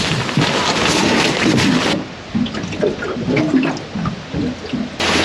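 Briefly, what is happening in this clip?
Wind and water noise around the boat, with scattered knocks and rustles as gear is handled.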